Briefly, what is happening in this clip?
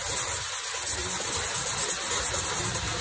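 Charcoal stick scratching across drawing paper in quick back-and-forth shading strokes, a steady rough hiss that rises and falls with each stroke.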